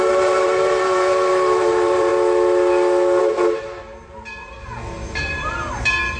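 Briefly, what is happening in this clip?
Steam locomotive #16's chime whistle blowing: the tail of one blast, a long blast, a short toot.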